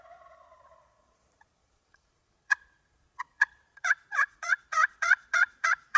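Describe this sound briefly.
Wild turkeys calling.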